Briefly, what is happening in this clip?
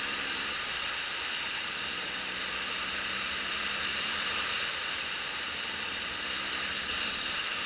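A vehicle engine running, its pitch climbing and dropping back again and again, over a steady rush of wind or road noise.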